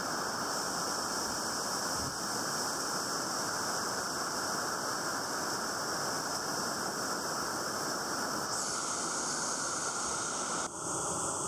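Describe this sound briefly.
Loud, steady rush of whitewater rapids pouring over boulders.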